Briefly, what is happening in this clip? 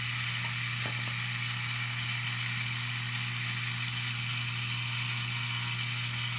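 Lionel 3656 cattle corral running: its vibrator mechanism buzzes with a steady low hum while the cattle figures rattle along the vibrating walkways.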